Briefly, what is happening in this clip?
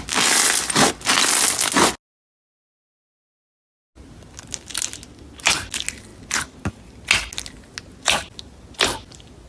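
Hands squeezing and kneading pink slime packed with small plastic beads, giving a dense run of crisp crackling and popping squishes.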